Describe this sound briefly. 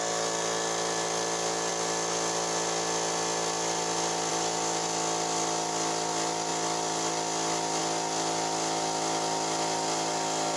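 Husky 1.5-horsepower, 3-gallon portable air compressor running steadily, its pump filling the tank as pressure builds from about 75 to 100 PSI.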